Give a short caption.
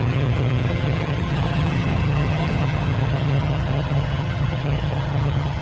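Cummins ISX inline-six diesel of a 2016 International LoneStar idling warm.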